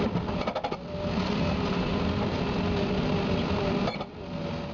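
Heavy machinery running with a fast, rhythmic hammering under a steady din, with a few sharp knocks about half a second in and again near the end. It fades and then cuts off abruptly.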